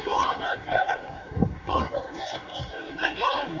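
Several voices shouting and calling out across a football pitch during play, with a few dull thumps, the loudest about one and a half seconds in.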